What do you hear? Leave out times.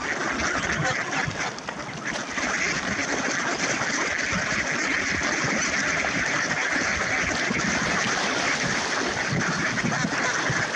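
A large crowded flock of mallards quacking all at once, a dense, unbroken chorus of overlapping calls.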